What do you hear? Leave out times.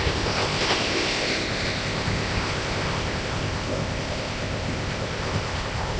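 Steady rush of turbulent water pouring through a dam spillway, a continuous even roar.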